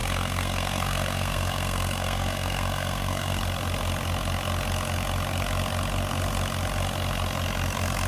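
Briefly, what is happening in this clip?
Ghazi tractor's diesel engine running steadily under load, driving a wheat thresher through its PTO, with the thresher's drum and belts turning.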